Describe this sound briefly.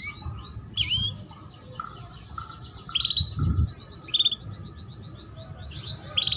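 Female canary calling with short, sharp 'cuit cuit' chirps, repeated at irregular intervals, some run together into brief buzzy trills.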